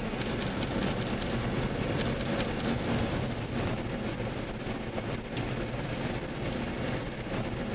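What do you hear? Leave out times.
Steady hum of a vehicle's engine and an even rush of noise, heard from inside the car's cabin. A few sharp ticks of raindrops hit the windshield.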